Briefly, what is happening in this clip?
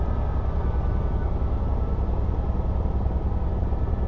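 Helicopter in level flight: the main rotor and engine run steadily, giving a dense, rapidly pulsing low throb with a thin steady whine above it.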